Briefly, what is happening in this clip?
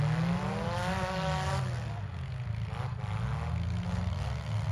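Demolition derby cars' engines revving up and down together, many pitches rising and falling over one another, with now and then a sharp knock.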